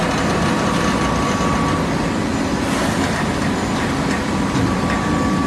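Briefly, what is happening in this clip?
Horizontal automatic hydraulic waste paper baler running: a steady machine hum with a few held tones.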